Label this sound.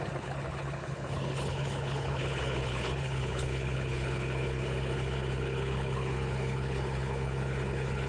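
bulldozer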